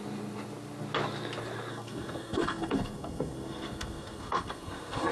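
Scattered sharp knocks and clatters, about four loud ones with smaller ticks between, over a steady low hum.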